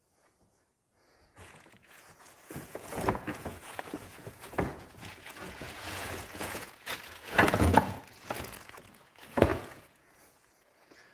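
Plastic packaging rustling and crinkling in a cardboard box as a plastic-wrapped flexible hose is pulled out, with a few sharp thumps, the loudest about seven and a half and nine and a half seconds in.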